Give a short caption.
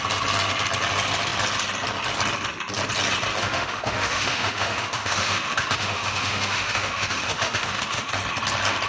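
Large Caterpillar generator engine running steadily with a loud, even drone, its air intake filter on fire.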